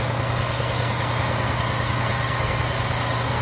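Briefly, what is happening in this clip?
Scania R 450 Euro 6 truck's 13-litre inline-six diesel idling steadily, heard close up in the open engine bay.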